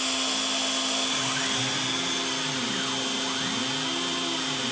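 DeWalt compact router motor running steadily as the spindle of a CNC router, while the machine's stepper motors whine in smooth arcs of rising and falling pitch as they drive the gantry around a circle.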